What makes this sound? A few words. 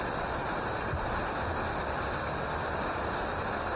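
background hiss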